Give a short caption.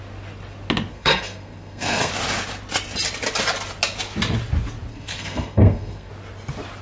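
Kitchen clatter while preparing food: a metal spoon clinking and scraping against a ceramic bowl, plastic bag rustling, and the lid of a sandwich toaster being pressed and opened, with plates and utensils knocking. The sounds come as separate sharp knocks and short scrapes, one after another.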